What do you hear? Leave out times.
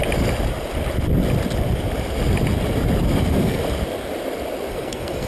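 Wind buffeting the microphone over the rush of a shallow river, an uneven low rumble with a few faint clicks.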